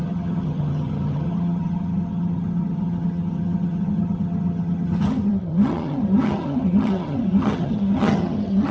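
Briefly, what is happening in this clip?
Koenigsegg CC850's twin-turbo V8 cold-started.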